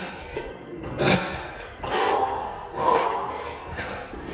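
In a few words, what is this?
footsteps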